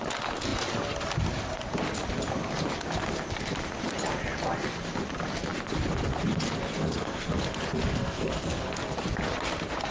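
Hurried footsteps on hard floors, a run of irregular thumps and knocks, mixed with the rustle of clothing and a handheld camera jostling against the body.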